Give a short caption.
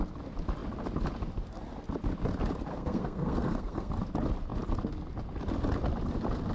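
Trek Slash mountain bike riding down a rough trail: tyres rolling over dirt and roots with a steady rush of noise, and the bike knocking and rattling over each bump.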